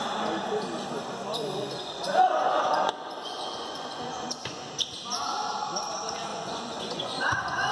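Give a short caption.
Futsal being played on an indoor court: sharp thuds of the ball being kicked and bouncing, with players' and onlookers' shouts ringing in the large hall.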